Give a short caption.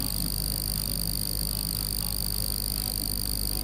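Steady low hum with a constant high-pitched whine, and nothing else standing out.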